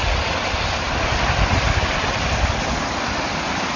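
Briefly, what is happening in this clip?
Water pouring over a small stepped rock cascade into a pond, a steady rushing hiss.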